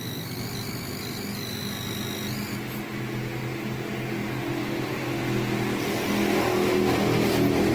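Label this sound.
hum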